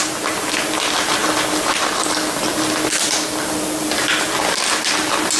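Plastic bag of shredded cheese crinkling and rustling as the cheese is shaken out, with irregular small clicks and crackles. A steady hum runs underneath.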